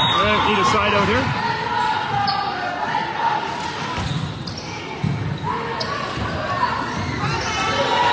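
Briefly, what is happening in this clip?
Voices of players and spectators ringing in a large gymnasium, with a ball bouncing on the hardwood floor now and then and several louder bursts of shouting.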